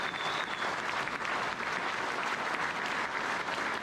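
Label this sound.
fireworks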